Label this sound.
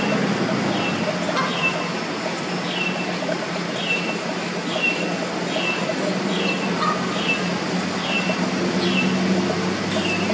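bird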